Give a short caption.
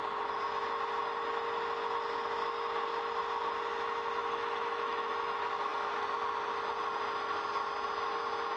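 A trim router spindle on an MPCNC Primo CNC machine runs with a steady whine as a 1/8-inch single-flute end mill cuts a 4 mm-deep pass through plywood at a slow feed.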